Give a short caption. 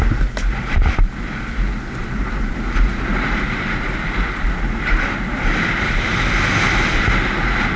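Wind rumbling over a helmet-mounted camera's microphone as a horse gallops across turf.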